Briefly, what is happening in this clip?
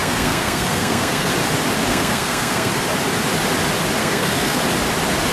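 Steady rushing hiss of falling water from a waterfall's cascades, loud and unchanging.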